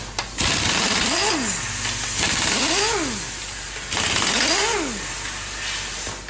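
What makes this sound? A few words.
impact wrench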